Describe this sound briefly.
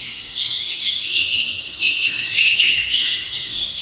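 Several small birds singing at once, a continuous chorus of overlapping high chirps and trills.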